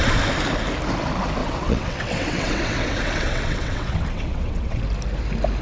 seagulls searching for leftovers from the fish market, old people small talks, waves